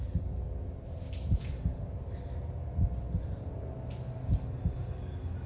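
Dark ambient horror score: a low steady drone with a deep pulse about every second and a half, and faint held tones above it.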